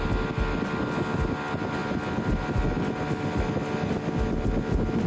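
Jet boat engine running steadily under way, with the rush of water and wind buffeting the microphone.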